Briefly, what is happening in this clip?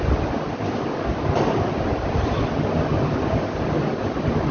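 Steady low rumbling background noise in a room, with a few faint short ticks scattered through it.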